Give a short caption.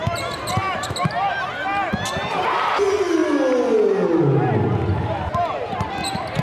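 Basketball game court sound: a ball bouncing on a hardwood floor, sneakers squeaking and a crowd chattering in a gym.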